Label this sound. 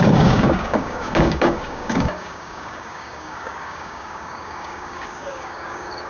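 insects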